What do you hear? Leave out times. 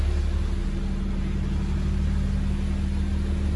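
Bus diesel engine heard from inside the saloon.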